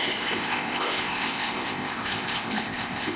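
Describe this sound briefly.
Bangladesh Railway Intercity passenger coaches passing close by on broad-gauge track.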